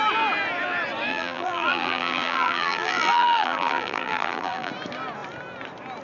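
Many voices shouting over one another as rugby players and sideline onlookers call out during open play; no single call stands out as clear words.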